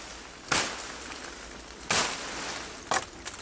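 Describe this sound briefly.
Irregular sharp chopping strikes on green wood as saplings and branches are cut, with leaves rustling and stems cracking between the strokes.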